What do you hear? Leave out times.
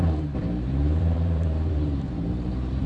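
Volkswagen Saveiro pickup's engine accelerating hard.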